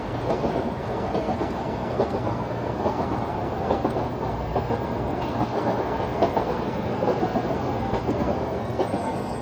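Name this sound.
train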